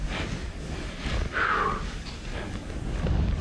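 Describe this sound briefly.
Wind rushing over the microphone while skiing fast through powder.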